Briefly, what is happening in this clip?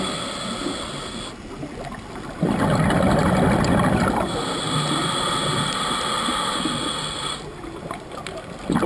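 Scuba diver breathing through a regulator underwater: a hissing inhale, a short pause.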